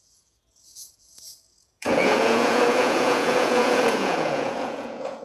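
Havells mixer grinder blending chikoo, milk and vanilla ice cream in its steel jar. After a couple of faint clicks, the motor starts abruptly about two seconds in, runs steadily, then winds down and stops near the end as it is switched off.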